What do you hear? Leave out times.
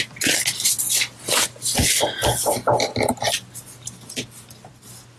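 Paper and card stock rustling and sliding as sticker sheets and cardstock are handled.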